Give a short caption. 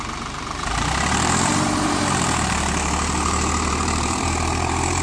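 Swaraj 843 XM tractor's three-cylinder diesel engine pulling off with a heavy disc harrow in the soil.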